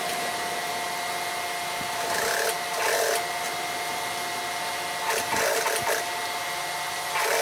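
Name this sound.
sewing machine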